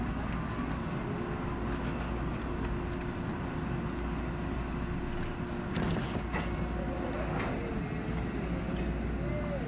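TTC H6 subway train running out of a station into the tunnel: a steady low rumble with a steady hum, and a brief loud clatter about six seconds in.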